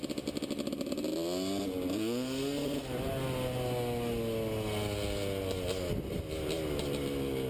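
Suzuki RM250 single-cylinder two-stroke dirt bike engine, heard from on the bike. It runs in an uneven, choppy pulse at first, revs up sharply about one and a half seconds in, then its pitch falls slowly and steadily as the bike slows.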